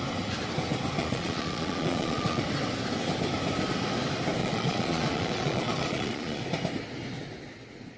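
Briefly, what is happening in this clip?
Electric multiple-unit local train passing close by on ballasted track, its wheels clacking over the rail joints.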